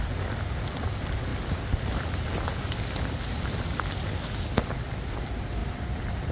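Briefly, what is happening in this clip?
Steady rain falling on forest leaves and ground, with scattered sharper drips landing close by.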